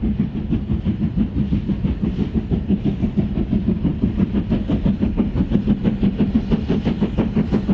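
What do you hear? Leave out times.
Preserved British steam locomotive hauling a goods train.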